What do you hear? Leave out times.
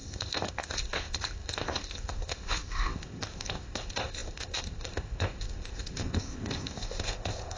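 Long fingernails tapping and scratching on chocolate bar packaging: cardboard bar boxes and a plastic wrapper, a run of quick clicking taps.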